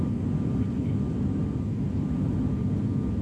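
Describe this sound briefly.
Steady low drone of an aeroplane in flight, heard from inside the cabin: engine and airflow noise, with a faint high steady tone running through it.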